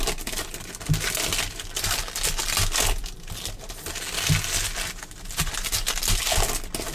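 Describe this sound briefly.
Foil wrappers of Panini Prizm football card packs crinkling and tearing as packs are ripped open and handled one after another, in irregular bursts.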